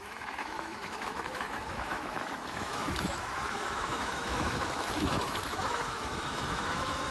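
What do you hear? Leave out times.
A Sur-Ron electric dirt bike riding along a gravel trail: a steady rush of tyre and wind noise with scattered clicks of stones and rattles.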